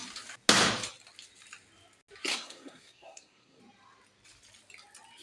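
Hands working wet potting soil into clay pots while repotting aloe vera: a rushing pour that ends about half a second in, a sharp loud scrape right after, then scattered lighter scrapes and knocks of soil and pots.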